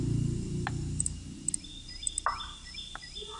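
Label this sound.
clicks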